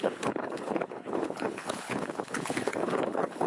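Wind buffeting the camcorder's microphone, an irregular, gusty crackle.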